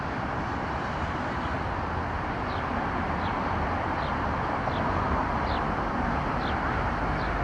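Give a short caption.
Steady distant city traffic hum.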